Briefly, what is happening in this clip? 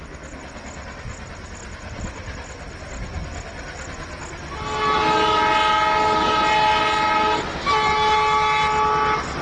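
Indian Railways diesel locomotive hauling passenger coaches, sounding its multi-tone air horn.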